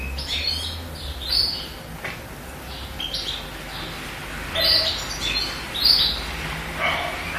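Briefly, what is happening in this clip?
Young canaries chirping in a cage: many short, high chirps and calls at an irregular pace, with a few longer, louder calls among them.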